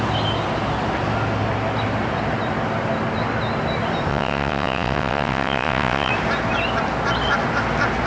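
Steady outdoor city-park noise, a wash of fountain spray and distant traffic, with small birds chirping now and then. Near the end, geese start honking in a quick run, about three honks a second, getting louder.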